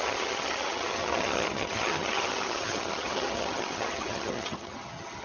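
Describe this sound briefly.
Wind blowing across the microphone over the wash of choppy open sea, aboard a sailing yacht in squally weather.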